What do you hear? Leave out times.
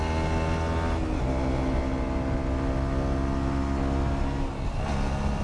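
A KTM 125 Duke's single-cylinder engine, through a LeoVince exhaust with the dB killer removed, pulling under acceleration.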